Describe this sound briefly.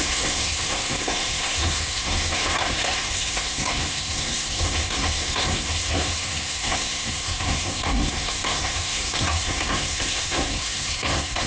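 Sliced onions with turmeric frying in oil and ghee in an aluminium pressure cooker: a steady sizzle, with a spatula scraping and knocking against the pot.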